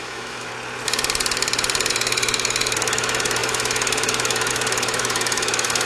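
Cine film projector running: a steady hum, joined about a second in by a rapid, even mechanical clatter.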